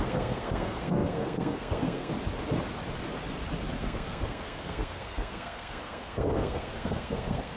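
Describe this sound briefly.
Steady rain falling through a thunderstorm, with several rolls of thunder that swell and fade.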